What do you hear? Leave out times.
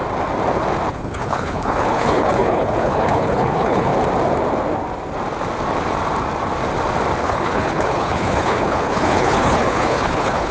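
Airflow rushing over the microphone of a hang glider in soaring flight.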